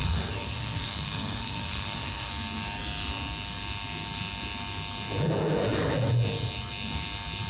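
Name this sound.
tattoo machine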